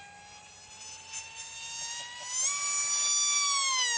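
Electric motor and propeller of a FunJet-style RC model jet whining through a high-speed pass: the pitch creeps up, jumps as the throttle opens, and the sound swells and then drops in pitch near the end as the plane flies past.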